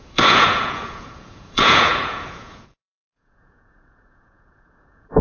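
Two rifle shots from a Winchester Model 94 lever-action in .30-30, about a second and a half apart, each echoing away over about a second. Then it goes dead silent, and near the end a muffled, low rumbling noise starts abruptly.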